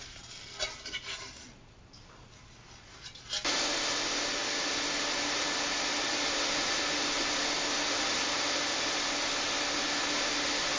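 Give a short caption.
Tin-plate toy car parts being handled, with light metal clicks and rattles.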